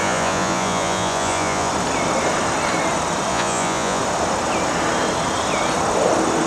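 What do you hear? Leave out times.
Steady high-pitched chirring of crickets and other insects, with a few faint short chirps and scattered ticks.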